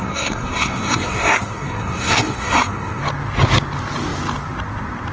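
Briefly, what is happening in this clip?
Scattered clicks, knocks and scrapes of hands handling a DVD case and disc player, heard in reverse.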